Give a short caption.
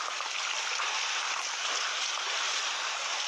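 Seawater washing and rushing over shoreline rocks, a steady noise with a few sharp clicks scattered through it.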